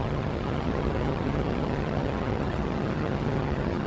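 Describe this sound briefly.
Waterfall water rushing in a steady, even roar of white noise.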